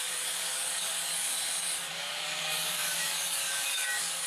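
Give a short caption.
Angle grinder running with its disc pressed against the inside edge of a rusty steel tube.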